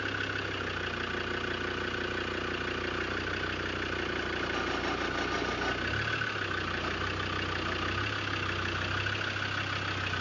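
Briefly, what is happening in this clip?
Land Rover Defender 90's engine running slowly at low revs as it crawls through a rocky stream crossing, over the steady rush of flowing water.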